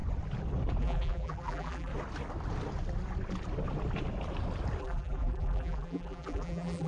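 Wind rumbling on the microphone over choppy sea water sloshing and lapping, a steady noisy wash without any distinct event.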